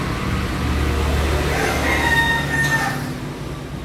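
Rooster crowing once, a single drawn-out call that ends about three seconds in.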